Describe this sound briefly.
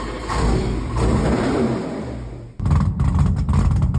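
All-aluminum 632 cubic-inch big-block V8 on an engine dyno, running with uneven exhaust pulses through its open pipes.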